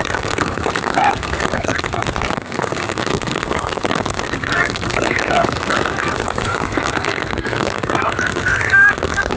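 Rain pattering on the plastic cover over the camera, a dense crackle of small taps, under shouts and calls from rugby players on the field, which grow louder near the end.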